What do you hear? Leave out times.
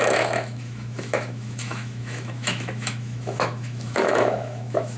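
Coiled-spring doorstop being pawed and bitten by a puppy: a series of sharp twangs and clicks, with a few longer buzzing boings, over a steady low hum.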